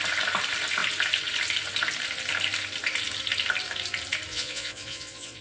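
Curry leaves and cumin seeds sizzling and crackling in hot oil in a small tempering pan, the sizzle slowly dying down.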